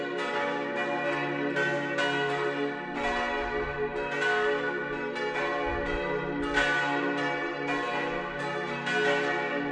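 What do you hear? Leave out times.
Full peal of a parish church's bronze bells, the main peal tuned d', f♯', a' and b', with the largest a 1,481 kg bell. Their strikes overlap without a break into one continuous, dense ringing.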